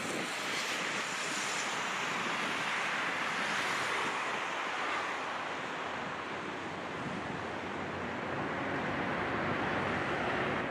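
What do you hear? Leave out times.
Road traffic: cars and a motorcycle drawing nearer on a multi-lane road over a steady, loud rushing noise.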